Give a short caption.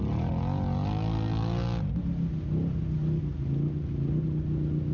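ATV engines working through deep muddy water: a low steady rumble.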